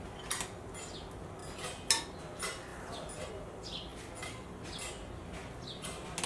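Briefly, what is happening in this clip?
A kitchen utensil clinking and knocking against a large metal pot as chicken pieces are laid onto the rice. There are scattered light clicks.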